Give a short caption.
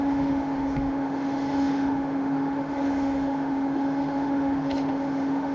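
A steady hum at one constant pitch with fainter overtones, holding level throughout.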